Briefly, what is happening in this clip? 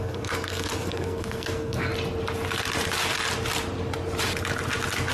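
A metal pizza wheel cutting a freshly baked pizza on parchment paper: repeated crackling, crunching strokes as the blade rolls through the crisp crust and scrapes the paper, over a faint steady hum.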